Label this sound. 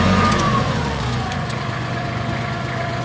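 tractor engine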